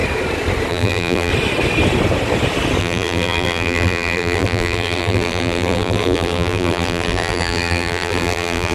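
Indian Railways passenger coach running along the track: a steady rumble and rattle of wheels on rails, with brief high-pitched wheel squeals here and there.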